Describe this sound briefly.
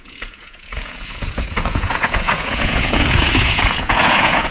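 A mountain bike rides past on a dirt forest trail: tyres crunching over dirt and stones, with a lot of clattering.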